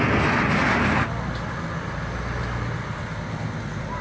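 Bus engine and road noise: a louder rush for about the first second, then a steady low engine drone.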